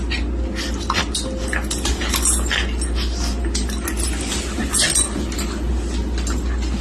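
Two dogs play-wrestling on a dog bed and wooden floor: irregular scuffling and short, soft noises from the dogs.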